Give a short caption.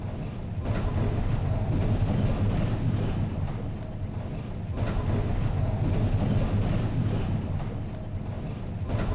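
Melbourne E-class tram running along its track, heard inside the passenger cabin.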